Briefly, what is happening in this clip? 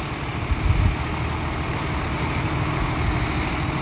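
Fire truck's diesel engine running as the truck pulls out of the station bay.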